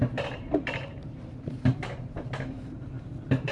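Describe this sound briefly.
Alpine coaster sled running up its steel-rail lift section.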